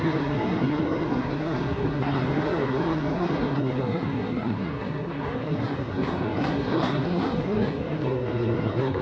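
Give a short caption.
Passenger coaches of a departing train rolling past at low speed, with a steady rumble of wheels on the rails.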